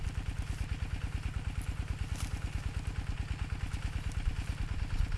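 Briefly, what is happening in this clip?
A small engine running steadily at low level.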